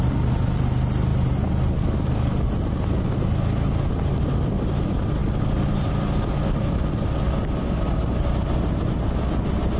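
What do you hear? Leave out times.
Steady engine drone and road noise from a moving road vehicle.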